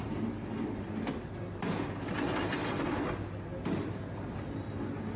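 Two sharp knocks about two seconds apart, with a few lighter clicks, over faint voices in the background.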